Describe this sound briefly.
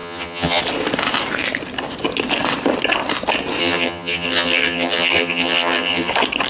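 Close-miked chewing of a burger and cheesy poutine, full of small wet mouth clicks.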